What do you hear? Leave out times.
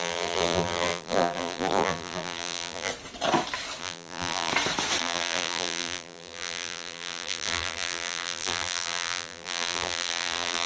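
Packaging being unwrapped by hand: crinkling bubble wrap and plastic, rustling cardboard, with several sharp clicks and snaps along the way.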